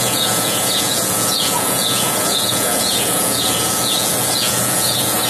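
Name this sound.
bird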